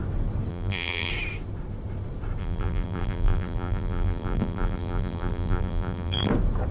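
A small dog-like animal panting in quick, even breaths, about five a second, with a short hiss about half a second in and a sharp high squeak near the end.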